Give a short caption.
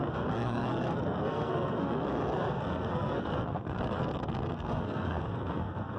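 Steady wind rushing over the microphone of a skier moving fast downhill, mixed with the hiss of skis sliding over packed, groomed snow.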